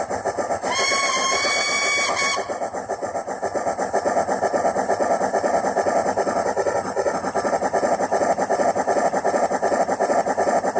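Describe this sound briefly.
Digitrains Zimo sound decoder in an OO gauge Hornby D16/3 model playing steam locomotive exhaust chuffs through the model's small speaker.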